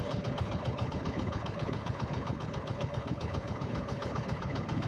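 Small engine of a motorized outrigger boat (bangka) running steadily under way, with a fast, even beat.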